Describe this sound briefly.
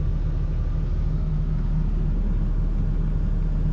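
2012 Ford F750's diesel engine idling steadily, heard from inside the cab.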